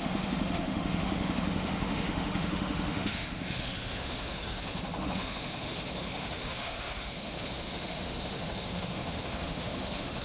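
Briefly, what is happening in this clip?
A homemade engine-driven circular sawmill rips lengthwise through a teak log. The large blade makes a steady cutting hiss over the constant hum of the running engine, and the cutting noise dips briefly a couple of times as the wood is fed through.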